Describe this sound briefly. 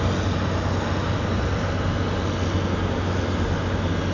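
Airbus A320-family airliner's jet engines at takeoff power as it rolls past, lifts off and climbs away.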